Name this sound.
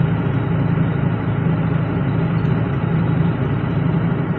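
truck engine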